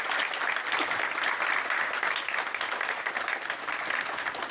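Audience applauding: dense, steady clapping from a hall full of people, starting to thin out near the end.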